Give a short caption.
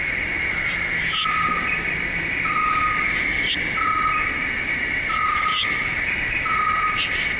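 Steady high insect-like chirring.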